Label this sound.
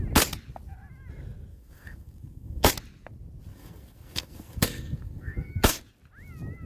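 rifle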